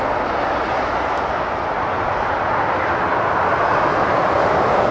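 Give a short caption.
Dense motorway traffic: lorries and cars passing at speed, a steady tyre roar that swells and eases as vehicles go by, under a low diesel engine drone.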